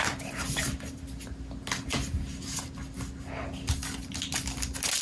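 Trading cards being squared up and set down, making a few soft taps. About four and a half seconds in, a Pokémon booster pack's foil wrapper starts crinkling loudly as it is picked up and handled.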